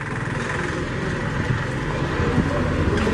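Steady outdoor street background noise with a low rumble, like traffic.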